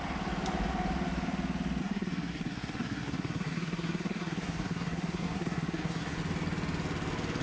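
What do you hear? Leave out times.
Sears Suburban 12 garden tractor's Tecumseh single-cylinder engine running steadily while the tractor pushes snow with its front blade, growing louder as it comes up close.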